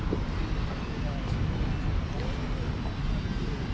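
Steady low rumble of distant city traffic, with no single event standing out.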